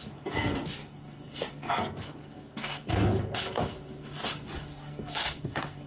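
Kitchen handling noises: a run of small clicks, knocks and rustles, with one loud thump about three seconds in.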